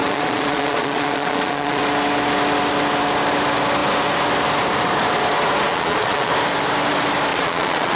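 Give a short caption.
TLD ground support cart running steadily, supplying the parked aircraft through a yellow hose: a steady machine and fan hum with several droning tones over a rushing noise.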